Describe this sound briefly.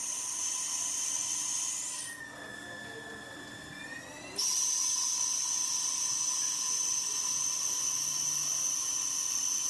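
CNC lathe turning brass bar stock: a high spindle whine with a loud hiss of cutting.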